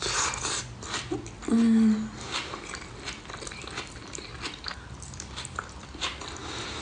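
A mouthful of onion being bitten and chewed: soft wet crunches and mouth clicks, with a short hummed 'mm' about one and a half seconds in.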